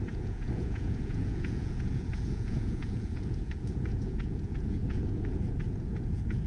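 Wind buffeting the microphone of a camera worn by a running person: a loud, steady low rumble, with the runner's footsteps faintly heard about three times a second.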